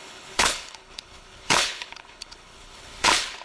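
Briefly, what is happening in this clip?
A dollar-store 8-shot cap gun converted to fire 6mm airsoft BBs, set off by its ring caps.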